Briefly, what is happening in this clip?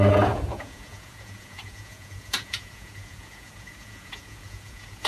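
Hotpoint Aquarius WD62X washing machine's drum motor running with a steady hum as the drum tumbles the wash load.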